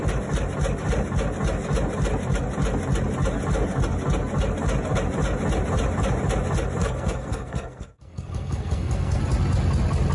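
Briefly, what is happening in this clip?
1935 HSCS K40 tractor's 10.6-litre single-cylinder low-compression 'bulb head' diesel engine running with an even, rapid pulsing beat.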